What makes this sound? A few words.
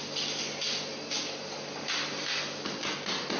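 dog claws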